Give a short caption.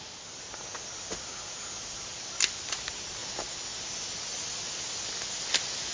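A few sharp snaps and clicks over a steady hiss.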